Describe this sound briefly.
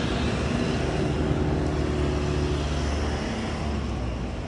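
City street traffic, with a heavy vehicle's engine running close by.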